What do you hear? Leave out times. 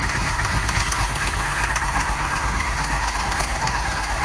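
International UD-236 diesel engine in a motor grader idling steadily just after start-up, its exhaust stack still smoking.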